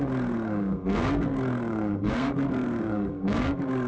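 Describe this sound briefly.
BMW E36 M3 straight-six heard at its twin-tip exhaust.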